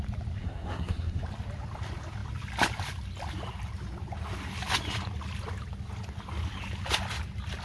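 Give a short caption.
Water sloshing and splashing as a man wades and handles a cast net.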